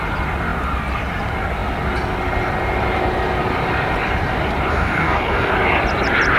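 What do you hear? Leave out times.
Airbus A320 jet engines running at low taxi power.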